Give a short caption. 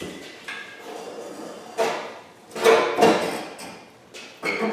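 Metal clanks and knocks, several in a row with a short ring after each.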